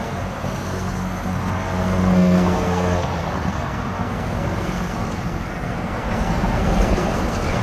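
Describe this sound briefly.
Road traffic passing close by: motorcycles, cars and a box truck. The engine and tyre noise is steady and swells several times as individual vehicles go past.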